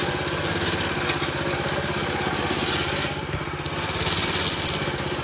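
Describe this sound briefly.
Baja Warrior 200cc mini bike's single-cylinder four-stroke engine running steadily as the bike is ridden, its pitch holding nearly level throughout.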